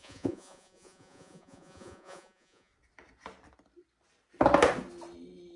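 Light rubbing, scraping and small clicks of packaging and an item being handled, with a sudden louder burst of noise nearly five seconds in.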